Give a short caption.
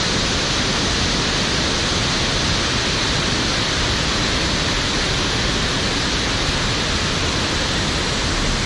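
Steady rush of the Great Falls of the Passaic River, heavy white water pouring over a rock ledge close by, heard as an even, unbroken wash of noise.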